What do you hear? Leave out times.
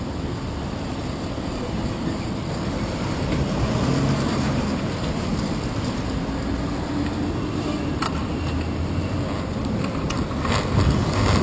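City street traffic heard from a bicycle, with wind rushing on the handlebar-mounted camera's microphone.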